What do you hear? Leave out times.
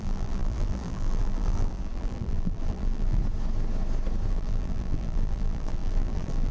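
Commuter train standing with a steady rumble.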